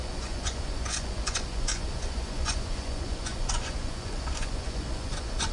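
A dozen or so light, irregular clicks and taps of a thin metal spatula against a plastic front panel as bicarbonate powder is pressed into a blob of superglue, over a faint low hum.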